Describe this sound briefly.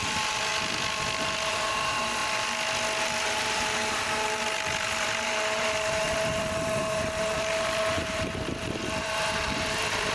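Large radio-controlled model helicopter hovering.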